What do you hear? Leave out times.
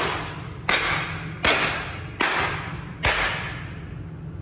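Ball-peen hammer striking a laser-welded 2 mm aluminium plate on a wooden pallet, bending it to test the strength of the weld.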